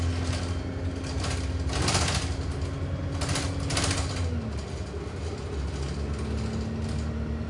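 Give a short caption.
A Wright StreetLite single-deck bus heard from inside the saloon.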